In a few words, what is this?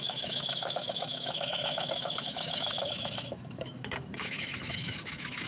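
water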